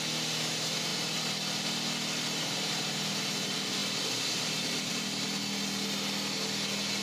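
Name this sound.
putty spray machine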